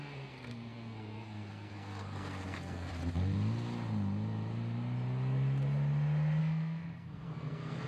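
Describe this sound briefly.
Engine of a classic Škoda saloon driving past on a rally stage.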